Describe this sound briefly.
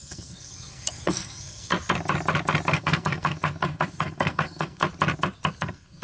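Cleaver chopping garlic cloves on a wooden cutting board. A few separate knocks come first.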